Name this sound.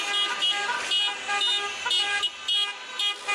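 car horn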